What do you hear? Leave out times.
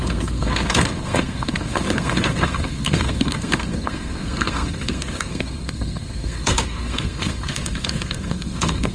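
Scattered clicks, taps and crinkles as support poles are fitted inside a plastic-sheeted pop-up greenhouse, with a couple of sharper knocks among them.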